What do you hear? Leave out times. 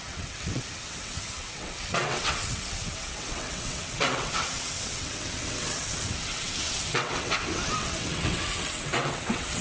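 Steam locomotive hissing steam, with scattered sharp knocks and clanks; the noise slowly grows louder.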